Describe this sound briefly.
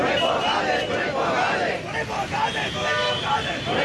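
A crowd of protesters chanting a slogan together, one short phrase repeated over and over in many voices.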